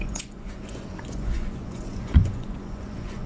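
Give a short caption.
Close-up eating sounds: wet chewing and small mouth clicks.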